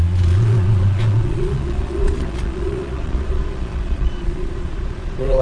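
Lamborghini Huracán LP610-4's 5.2-litre V10 running at low speed, heard inside the cabin. Its note rises just after the start, holds for under two seconds, then settles to a quieter steady run; a voice starts near the end.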